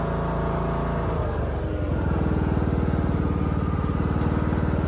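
Riding lawn mower's small engine running with an even, rapid pulsing beat; it becomes louder and closer about two seconds in.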